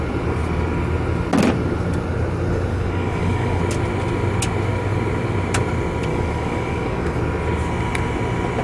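Steady mechanical hum of rooftop HVAC equipment running. One sharp click comes about one and a half seconds in, and a brief rush of noise comes near the end.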